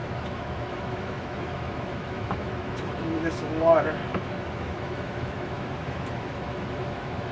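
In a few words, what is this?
jar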